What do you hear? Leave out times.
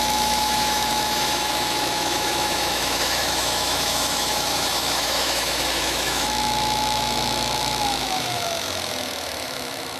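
Porter-Cable stationary belt-and-disc sander switched on and running with a steady whine while the steel axe head is ground against its belt.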